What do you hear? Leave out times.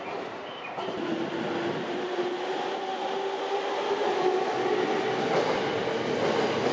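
Electric trains running past a station platform: a loud, continuous noise of wheels on rail with clattering over the rail joints and steady whining tones.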